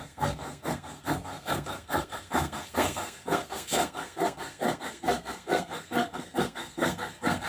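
Fabric scissors snipping through cloth in a steady run of cuts, about three a second.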